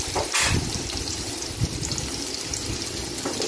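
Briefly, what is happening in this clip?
Sliced onions sizzling in hot oil in a wok, loudest just after they go in and settling into a steady fry. A wooden spatula knocks sharply against the pan a few times as they are stirred.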